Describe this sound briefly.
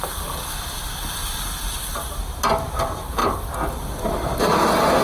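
Food sizzling steadily in a frying pan over an open wood fire.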